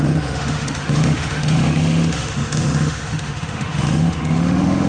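Vehicle engine running close by, its pitch wandering up and down and climbing about four seconds in.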